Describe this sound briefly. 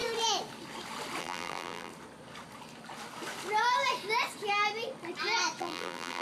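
Young children calling out and squealing in high voices while splashing in pool water, with bursts of splashing between the calls.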